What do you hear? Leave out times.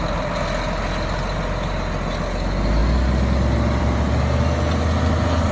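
Tractor diesel engines running steadily under load while pulling soil-working implements, in several clips cut one after another. First a tractor driving a rotary tiller, with many sharp clicks from the implement.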